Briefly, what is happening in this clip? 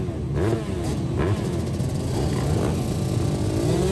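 Several motocross bikes idling together at the starting line.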